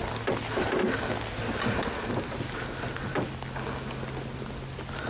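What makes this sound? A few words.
hands handling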